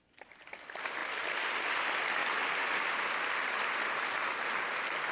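Audience applauding: a few scattered claps about half a second in, swelling within a second into steady, full applause.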